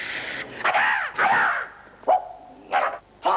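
A man's hoarse, wordless shrieks and yells from a film soundtrack: a long rough cry, then a few short sharp yelps.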